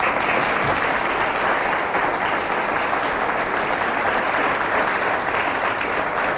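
Studio audience applauding, breaking out suddenly just after the start and holding steady.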